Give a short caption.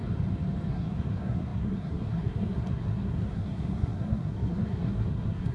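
Steady cabin noise of an Embraer 190 on final approach: a low rumble of airflow and its wing-mounted GE CF34 turbofan engines, with a faint steady tone throughout.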